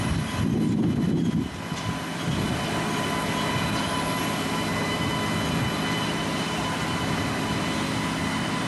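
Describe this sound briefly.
WAP-7 electric locomotive running light at low speed.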